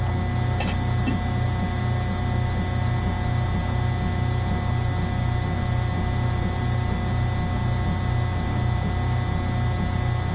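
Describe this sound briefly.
Steady electrical hum, low and unchanging.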